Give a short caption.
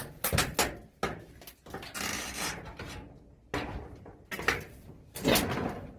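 Hooked crowbar prying and knocking at a nailed-on corrugated sheet, making irregular bangs and rattles of the sheet in clusters, with a couple of short pauses.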